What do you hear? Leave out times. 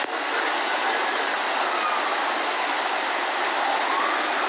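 Steady rushing noise with no clear rhythm.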